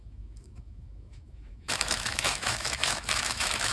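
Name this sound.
plastic bag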